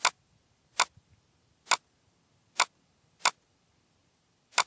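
Six computer mouse button clicks, spaced unevenly, roughly a second apart.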